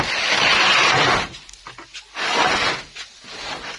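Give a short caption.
Bamboo being worked by hand: split bamboo culms and strips cracking, knocking and scraping.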